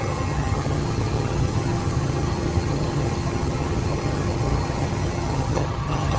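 Boy 35A hydraulic injection molding machine running, its pump motor giving a steady hum with a faint steady tone. A short sharp click near the end is the loudest sound.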